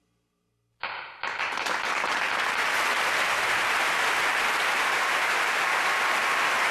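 Audience applauding: after about a second of silence, a few single claps break out and within a second or two spread into steady full applause.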